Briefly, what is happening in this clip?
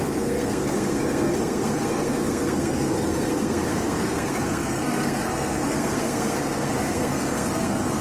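Belt-driven wheat thresher running at full work: a loud, steady mechanical din with a low hum underneath.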